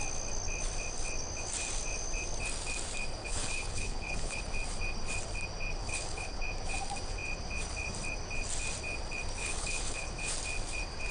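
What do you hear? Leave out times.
Night insect chorus: crickets chirping in a steady, even rhythm over a continuous high insect trill. Irregular soft ticking and a low rumble run underneath, and a few faint short calls come through now and then.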